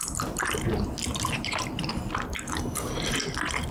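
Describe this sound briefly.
Close-miked biting and chewing of a thick kielbasa sausage: a steady stream of small wet mouth clicks and squishes.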